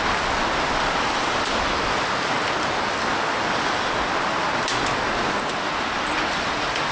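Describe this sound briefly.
Oak wood fire burning for a grill.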